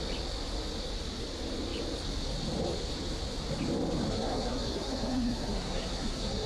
新街溪, Dayuan Dist. - On the river bank
On the river bank, Stream sound, Birds sound, Cicada cry, traffic sound, The plane flew through
Dayuan District, Taoyuan City, Taiwan, 26 July 2017